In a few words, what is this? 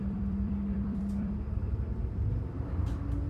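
bus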